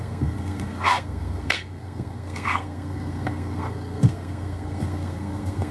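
A few scattered taps and clicks of a small utensil against a table as a child chops playdough, over a steady low hum. The sharpest click comes a little past the middle.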